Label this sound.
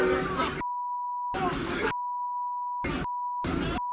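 train horn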